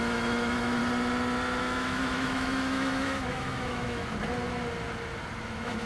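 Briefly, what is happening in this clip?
Race car engine heard from the open cockpit at speed, holding a strong steady note that climbs slowly.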